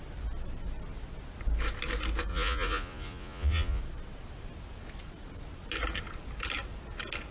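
Wooden pencils clicking and tapping as they are handled and swapped in the fingers: a quick rattle of small clicks about one and a half seconds in, then a few single sharp taps near the end, with dull bumps against the desk about halfway and at the very end.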